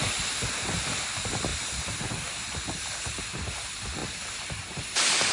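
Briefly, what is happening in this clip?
Snowshoe steps crunching in snow while a towed sled slides behind with a steady hissing drag, slowly fading as the walker moves away.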